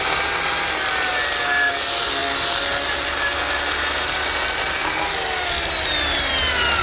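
Electric right-angle grinder with a wire wheel scrubbing rust off a steel shovel blade: a steady high motor whine over scratchy brushing noise. Near the end the whine falls steadily as the grinder winds down.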